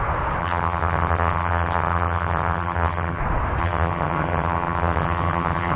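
Mountain bike riding along a dirt forest trail, heard from a camera on the bike or rider: a steady, loud noise of tyres on the trail and wind on the microphone, with a few light clicks and rattles from the bike.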